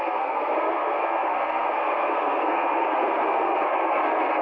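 FM radio static from a handheld amateur transceiver tuned to the AO-91 satellite downlink: a steady, band-limited hiss with the squelch open and no usable signal coming through.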